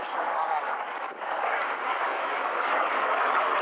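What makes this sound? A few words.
jet aircraft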